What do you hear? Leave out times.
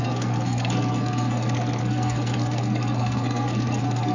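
Large floor-standing commercial planetary mixer running steadily, mixing batter in its stainless-steel bowl. Its motor and gearbox give a constant low hum with a faint steady whine above it.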